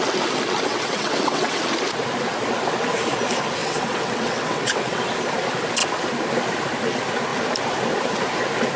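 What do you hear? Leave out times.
Steady rush of a stream running over rocks.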